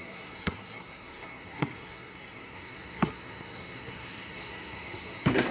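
A steady mechanical hum, with a few sharp knocks spaced about a second apart and a brief loud burst of rustling noise near the end.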